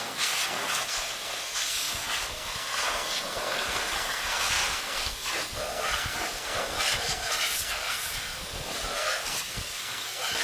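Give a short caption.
Flying Pig high-velocity dog-grooming dryer blowing hot air through its hose onto a wet motorcycle: a steady, loud rush of air whose tone shifts as the nozzle is moved over the bike.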